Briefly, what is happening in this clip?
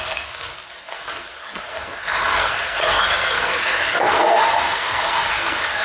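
Vegetables being stirred in a large aluminium wok.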